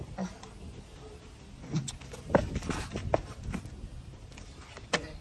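A short vocal sound, then scattered taps and scuffs of a person's hands and sneakers on a concrete pavement as they move from all fours to standing, with a longer scraping scuff near the end.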